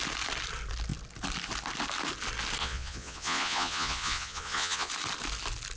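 Plastic wrap crinkling and tearing in repeated bursts as it is slit with a utility knife and pulled away by hand.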